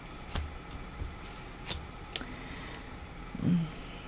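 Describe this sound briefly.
Oracle cards being handled on a tabletop: soft rustling and light thuds as cards are moved and laid down, with a few sharp clicks as they are set or tapped in place.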